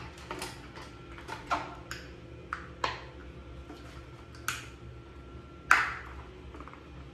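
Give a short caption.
Irregular plastic clicks and taps from a toilet tank's plastic flush valve and its seal being handled and reassembled, one to a few at a time with gaps between.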